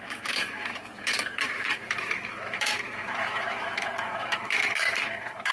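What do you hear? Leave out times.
Marbles rolling and clattering through a plastic marble run: a continuous, irregular rattle of clicks as they drop through tubes and whirl around plastic funnels.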